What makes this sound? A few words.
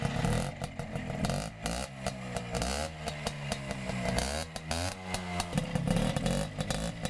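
motorcycle engine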